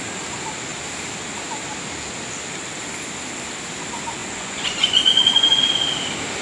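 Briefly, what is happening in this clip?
Natural outdoor ambience of birds and insects: a steady background hiss with faint scattered chirps.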